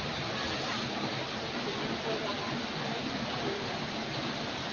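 Waterfall water falling and splashing in a steady, even rush.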